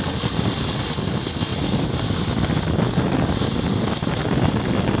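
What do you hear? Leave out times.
Motorcycle engine running at low speed in traffic, its pitch rising and falling as the throttle is worked.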